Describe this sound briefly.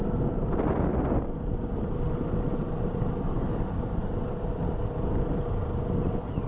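KTM motorcycle engine running steadily at cruising speed, its note held even, mixed with wind rushing over the camera microphone.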